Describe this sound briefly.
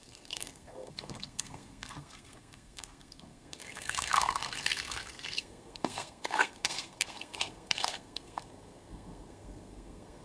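Wooden spoon mashing soft-cooked jujubes against a stainless steel mesh strainer: irregular wet squishes, clicks and scrapes.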